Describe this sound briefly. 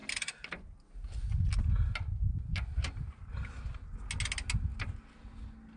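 Irregular metallic clicks and clanks of a socket wrench and steel parts working the bolts on the bottom end of a tractor engine.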